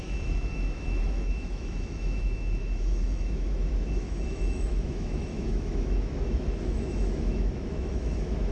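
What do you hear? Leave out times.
Washington Metro 7000-series subway train heard from inside the car as it pulls out of a station and runs through a tunnel: a loud, steady rumble of wheels and running gear.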